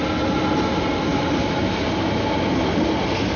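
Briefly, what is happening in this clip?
Electric commuter train moving through an underground station platform: a steady rumble of wheels and traction motors with a faint drawn-out whine.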